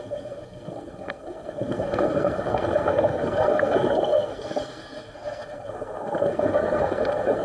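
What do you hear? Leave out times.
Scuba diver breathing through a regulator underwater.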